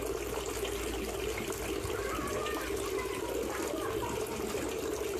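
A steady stream of water pouring from a pipe and splashing into a fish pond.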